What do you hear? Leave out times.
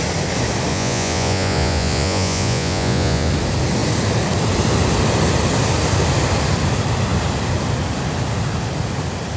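Heavy surf breaking and churning against coastal rocks: a loud, steady rush of white water with a deep rumble beneath it.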